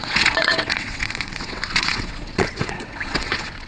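Crunching and scraping on snowy ice with a few sharp clicks, while a small pike just pulled through a tip-up hole is handled; the loudest click comes under a second in, another about two and a half seconds in.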